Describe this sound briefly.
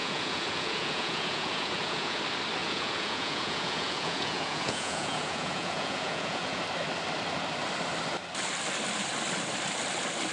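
Rocky mountain stream rushing and splashing over boulders in small cascades, a steady loud wash of water.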